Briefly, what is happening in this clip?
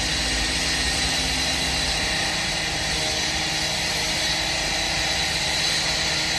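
Steady background rumble and hiss of a railway station in a town.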